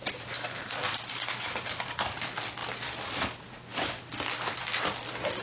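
Diamond painting canvas with its glossy plastic cover film crinkling as it is unrolled and flattened by hand: a steady run of irregular crackles and rustles.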